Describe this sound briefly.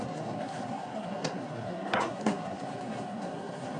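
A metal spoon scraping and spreading a thick sauce out of a frying pan over tater tots in a glass casserole dish.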